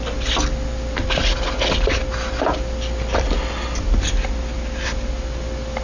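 Small metal vape atomizer parts and their cardboard box being handled on a tabletop: scattered light clicks and taps, the clearest about two and a half seconds in, over a faint steady hum.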